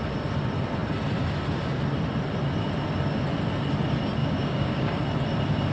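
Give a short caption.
Distant diesel-electric locomotive drone as 82 class 8253 approaches the station.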